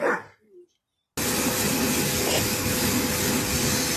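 A short vocal sound, then after a moment's silence a pressure washer comes in abruptly: a steady hiss of spraying water over the constant hum of its pump.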